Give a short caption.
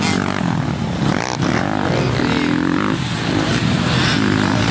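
Dirt bike and quad engines revving up and down on a motocross track, with voices over them.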